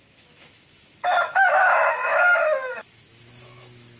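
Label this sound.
rooster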